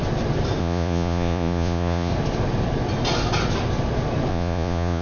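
Steady roar of restaurant kitchen machinery, fans and equipment running, with a brief light clatter of items being handled about three seconds in.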